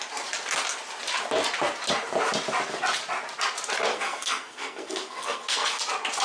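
A dog panting and snuffling in quick, uneven breaths.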